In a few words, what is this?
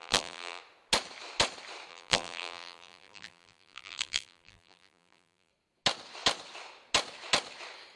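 pistol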